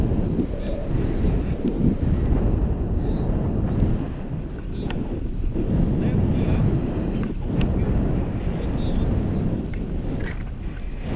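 Airflow buffeting a camera microphone on a tandem paraglider in flight: a loud, steady low rumble with scattered faint clicks.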